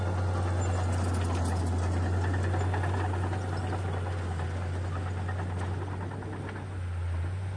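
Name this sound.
bulldozer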